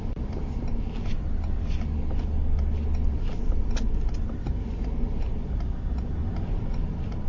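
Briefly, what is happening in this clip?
Heavy-duty pickup truck driving while plowing snow, heard from inside the cab: a steady low rumble of engine and road noise that swells and eases, with occasional light clicks and knocks.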